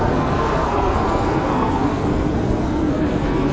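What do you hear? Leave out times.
Snowstorm wind blowing steadily with a deep rumble and a low moaning tone.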